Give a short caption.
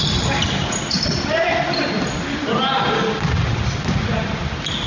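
A basketball bouncing and being dribbled on a wooden sports-hall floor, with sharp knocks throughout.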